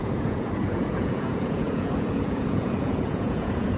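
Steady rumble of road traffic from cars passing on a multi-lane city street.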